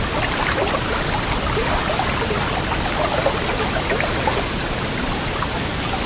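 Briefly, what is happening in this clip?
Shallow river water running and rippling.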